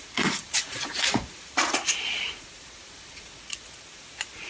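Light clicks and taps of small hand tools and screws being handled on a workbench: several quick clicks in the first couple of seconds, then two faint ticks.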